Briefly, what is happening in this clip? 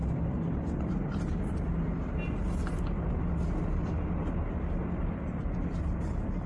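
Steady low background hum, with a few faint soft rustles and ticks from cotton macrame cord being pulled and knotted by hand.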